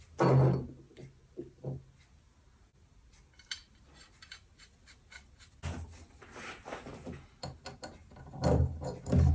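Handling of a chrome cymbal-stand boom arm and its metal tilter joint: a knock about half a second in and a few light clicks, then scraping and rubbing, loudest near the end, as the boom shaft is turned in the joint to line up the split-pin holes.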